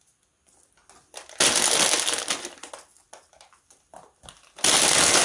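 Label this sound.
plastic bag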